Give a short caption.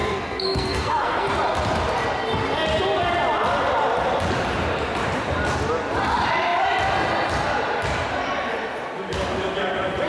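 Basketball bouncing on a gym floor, with players' voices and footsteps in a large hall.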